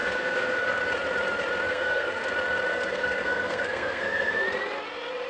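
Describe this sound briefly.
Breville Barista Pro's built-in conical burr grinder grinding coffee into the portafilter: a steady motor whine over the sound of the burrs.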